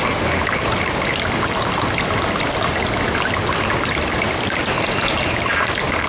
Green House Hostel, Puli Township - Early morning
Frog calls, Small ecological pool, Early morning, Chicken sounds
Zoom H2n MS+XY
Puli Township, Nantou County, Taiwan